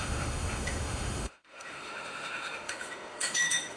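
Metal spoon stirring cornstarch and water into a slurry in a ceramic bowl, clinking against the bowl, with a quick run of ringing clinks near the end.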